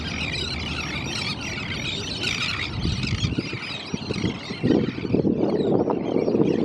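A large flock of elegant terns calling overhead: a dense chorus of many overlapping harsh, high squealing calls. The calling thins out about four and a half seconds in, when a low rushing noise becomes the loudest sound.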